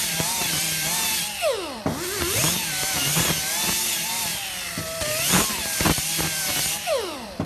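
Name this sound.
air grinder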